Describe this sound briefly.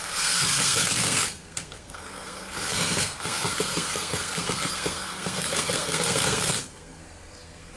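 National 12 V cordless drill/driver running with a long bit in its chuck.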